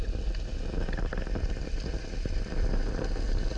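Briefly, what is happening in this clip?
Water splashing and crackling against a camera held at the sea surface, a dense run of sharp clicks and crackles.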